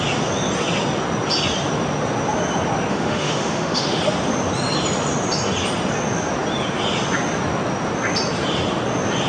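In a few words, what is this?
birds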